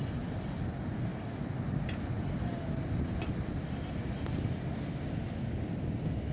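Ocean surf breaking on the beach in a steady low rumble, mixed with wind on the microphone.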